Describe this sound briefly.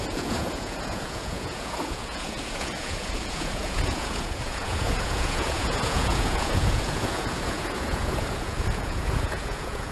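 Sea surf washing against rocks, with wind buffeting the microphone in low gusts that swell and fade.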